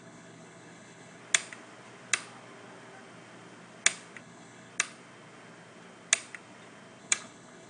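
Toggle switch on a Spektrum DX6i radio transmitter being flipped back and forth, switching the Nova OSD's screen/display mode. Six sharp clicks come about a second apart, some with a fainter second click just after.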